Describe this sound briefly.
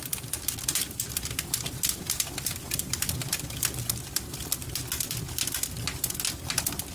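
Wood fire burning on a log grate in a brick fireplace: irregular crackling and sharp pops from the burning logs over a low steady rumble of the flames.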